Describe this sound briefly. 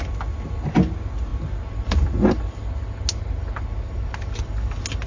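Small plastic clicks and knocks from handling a BLUETTI AC180 portable power station: buttons pressed on its panel and a plug pushed into its AC outlet.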